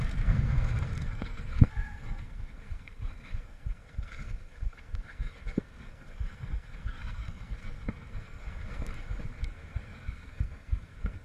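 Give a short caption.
Mountain bike riding fast downhill over gravel and dirt.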